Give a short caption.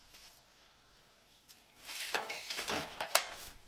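Irregular metallic clanks, clicks and scrapes as the original heater box of a 1979 Classic Mini is taken apart by hand, its steel casing knocking on a metal bench.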